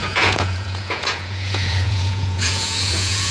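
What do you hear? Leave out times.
Steady low machine hum with a few sharp clicks.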